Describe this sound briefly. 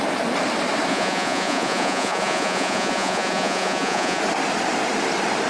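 Steady rush of a rocky mountain river flowing over stones.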